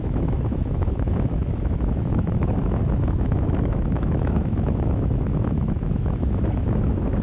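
Steady, dense wind noise buffeting the microphone of a camera on a paraglider pilot's harness in flight, with the airflow of a spiral turn rushing past.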